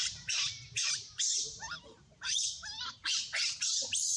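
Infant macaque screaming: a rapid series of loud, shrill screams, about two a second, running together into one continuous scream near the end.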